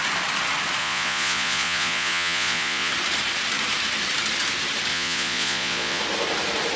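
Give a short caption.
N gauge model Class 43 HST train running along the track: a steady hissing rattle of small wheels on rail.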